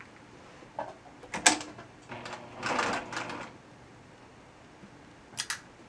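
Handling at a domestic sewing machine: scattered sharp mechanical clicks and about a second and a half of fabric rustling as the gown fabric is arranged under the presser foot, with two quick clicks close together near the end.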